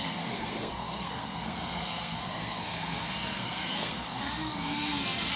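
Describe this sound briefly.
Propeller motors of two RC paramotor paragliders running in flight.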